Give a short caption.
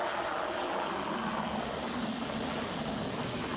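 Garden hose spray nozzle jetting a stream of water into a plastic bucket, splashing and foaming up soapy water.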